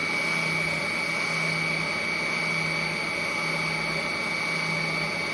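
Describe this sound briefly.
Benchtop spindle sander running steadily as a pine block is sanded against its drum.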